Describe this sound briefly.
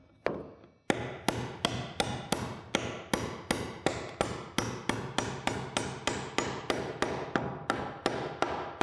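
Hammer driving a 16d-size toenail at an angle through a rafter's bird's mouth into the wall's double top plate, hitting steel on steel into wood.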